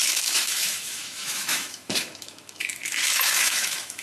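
Plastic wrapping and cardboard packaging rustling and crinkling as parts are unpacked from a box, with a single sharp click about two seconds in.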